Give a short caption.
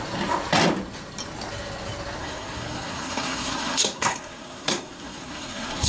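Clanks and clinks of aluminium pans and metal being handled.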